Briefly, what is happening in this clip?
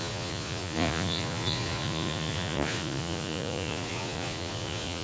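A knife cutting through a firm green vegetable.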